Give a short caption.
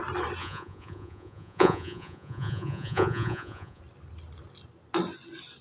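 Metal ladle stirring and scraping in an aluminium saucepan of agar-agar and water, with irregular clinks against the pan. A single sharp knock.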